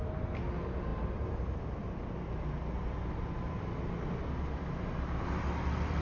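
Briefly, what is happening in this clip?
On-board sound of a Yamaha Mio i 125 scooter cruising in traffic: a steady engine hum under wind and road noise.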